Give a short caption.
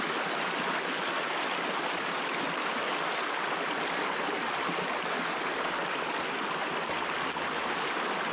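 Small mountain stream running: a steady, even rush of flowing water.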